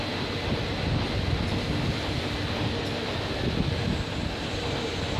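Steady, loud din of factory machinery: a dense, continuous rumble with a thin, steady high whine running through it.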